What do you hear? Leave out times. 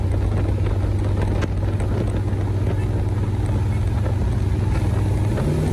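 Square-body GMC pickup's engine and exhaust running loud at highway speed, a low steady drone.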